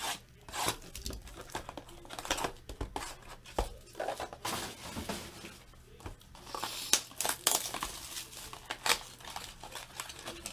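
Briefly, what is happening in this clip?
Plastic shrink-wrap being torn and crumpled off a sealed trading card box: irregular crinkling and crackling with scattered sharp rips.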